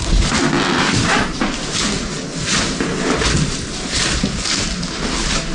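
Footsteps and rustling of someone walking with a handheld camera: soft scuffs and knocks spaced roughly half a second to a second apart, growing quieter toward the end.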